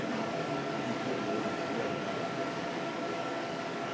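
Steady room tone of a quiet hall: an even hiss with a faint, constant hum.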